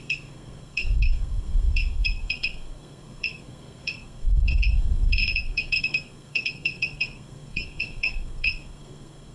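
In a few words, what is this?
Geiger counter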